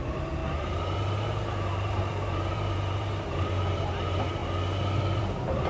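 Heavy diesel engine running steadily with a high, even whine over its low hum, from the truck or the excavator working the recovery.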